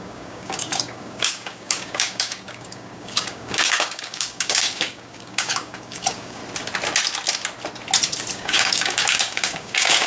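Plastic bag crinkling and rustling in irregular crackles, starting about half a second in, as fresh pasta is tipped out of it into a Tupperware Stack Cooker.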